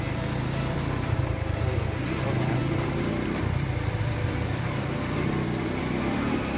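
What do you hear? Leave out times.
Motorcycle engine running steadily at low speed over a rough track, its pitch shifting up and down a few times with the throttle.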